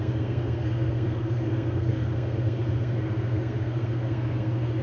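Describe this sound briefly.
A steady low hum that holds level and pitch throughout, with no separate knocks or changes.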